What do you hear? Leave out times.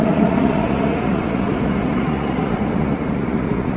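Madrid Metro train pulling out of the platform.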